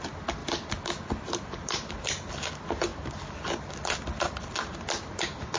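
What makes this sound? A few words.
slime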